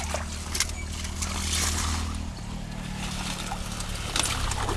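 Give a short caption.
Shallow muddy pond water sloshing, trickling and splashing in short irregular bursts as a person wades barefoot and pulls up clumps of water hyacinth by hand. A low steady hum runs underneath.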